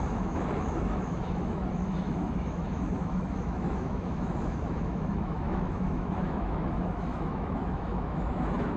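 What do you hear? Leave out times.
Steady running noise of a Saint Petersburg metro train, heard from inside the moving carriage: a loud, even rumble and rush with a faint high whine running through it.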